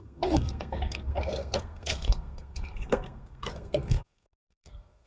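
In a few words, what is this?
handling noise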